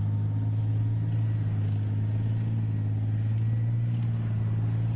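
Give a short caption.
Tracked armoured vehicles, a Leopard 2 tank and a Marder infantry fighting vehicle, driving across sandy ground: heavy diesel engines running hard with track noise.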